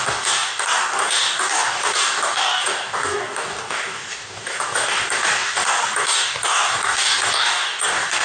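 Table tennis rally: the celluloid-type ball clicking sharply off the rubber-faced bats and the table in quick alternation, each click echoing briefly in a sports hall, with a short lull a little before the middle.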